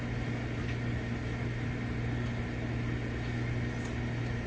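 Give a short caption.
Steady low hum and whir of a Dell Precision desktop workstation's cooling fans, running evenly while the machine boots.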